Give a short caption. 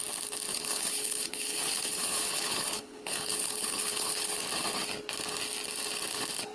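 Stick (MMA) arc welding with a small inverter welder on thin 2–3 mm steel plate.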